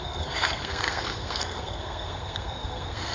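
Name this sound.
footsteps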